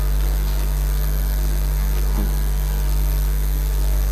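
Steady electrical mains hum from the stage sound system, with no speech over it.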